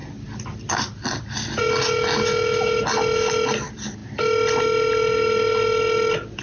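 Telephone line tone over a phone's speaker: a steady mid-pitched tone about two seconds long with one short break, then after a pause another tone about two seconds long, with a few faint clicks before.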